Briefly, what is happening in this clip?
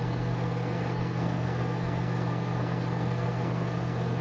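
Motorboat engine running steadily at high speed, a constant drone over the rush of water and wind.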